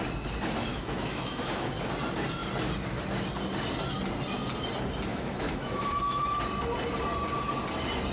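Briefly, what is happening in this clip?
New York City subway train rolling around a curve on elevated track, its steel wheels squealing against the rails.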